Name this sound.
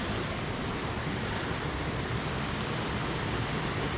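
river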